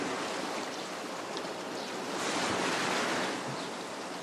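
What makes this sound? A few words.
ocean waves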